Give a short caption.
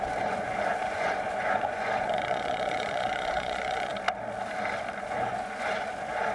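Steady rush of wind and tyre noise from a bicycle ridden along a road, heard from the moving bike.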